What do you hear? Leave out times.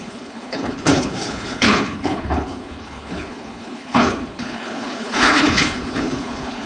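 Steel parts and tools clanking and knocking as they are handled and fitted.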